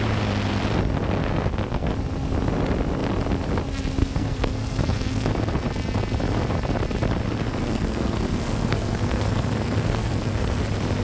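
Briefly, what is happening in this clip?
Quadcopter drone's motors and propellers humming steadily, picked up by the drone's own camera microphone.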